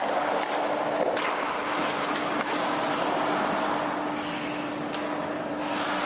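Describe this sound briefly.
Ice hockey skates scraping and carving on rink ice, with several sharp knocks of pucks and sticks during shooting practice on a goalie. A steady hum runs underneath.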